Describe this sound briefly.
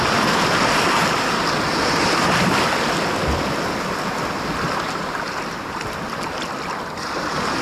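Ocean surf washing and breaking in the shallows, with wind buffeting the microphone.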